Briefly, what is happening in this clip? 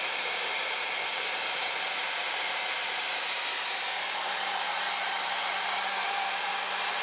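Handheld hair dryer blowing steadily, a loud even rush of air with a steady hum underneath, drying glue gel at a hairline until it turns tacky.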